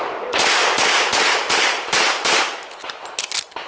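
Semi-automatic pistol fired rapidly, about six shots at roughly half-second spacing, each with a short ring-out. A pause follows near the end.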